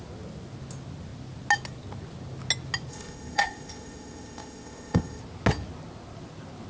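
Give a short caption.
Metal spoons clinking against glazed ceramic bowls during a meal.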